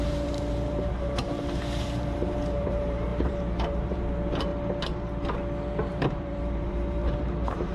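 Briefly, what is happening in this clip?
Mini excavator's diesel engine running steadily under work, with frequent sharp cracks, snaps and knocks from the digging.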